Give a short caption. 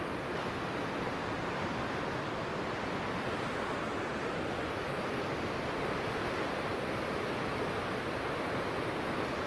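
Turbulent water rushing through the open sluice gates of a barrage and churning downstream as white water, a steady, unbroken rush.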